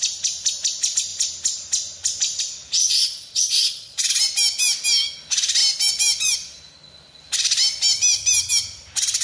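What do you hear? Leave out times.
A caged leafbird (cucak cungkok) singing hard: bouts of very fast, high chattering notes broken by short pauses.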